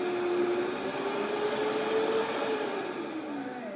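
High-speed countertop blender running, blending a strawberry margarita; its motor pitch glides down and the sound fades over the last second as it spins down.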